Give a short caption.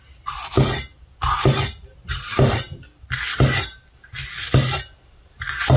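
Chinese vegetable cleaver cutting bell pepper on a wooden cutting board.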